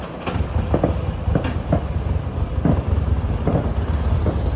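Fireworks going off: a quick irregular series of sharp bangs and crackles over a low, steady rumble that swells about half a second in.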